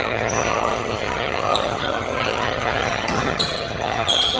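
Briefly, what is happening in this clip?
Basketball game in a gymnasium: a basketball bouncing on the hardwood floor as it is dribbled, brief high sneaker squeaks, and spectators' voices, all echoing in the large hall.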